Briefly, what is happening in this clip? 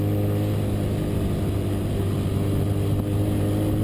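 Motorcycle engine running under load on an uphill ride, its note rising and falling with the throttle.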